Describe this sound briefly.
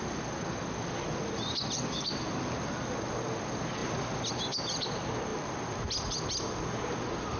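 Japanese tit singing.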